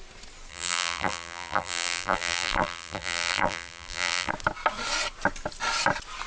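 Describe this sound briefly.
A knife scraping and slicing a spiny eel on a wooden cutting board: a run of short rasping strokes.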